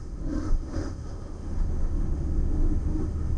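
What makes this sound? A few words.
ATV engine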